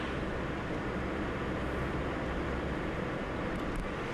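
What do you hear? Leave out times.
A Mercedes-Benz car driving along a town road: a steady low rumble of engine and tyres.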